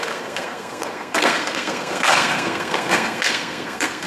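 A handful of sharp knocks from hockey sticks and a puck during inline hockey play, the loudest about two seconds in.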